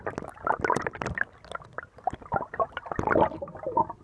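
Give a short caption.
Water splashing and sloshing around a camera at the sea surface.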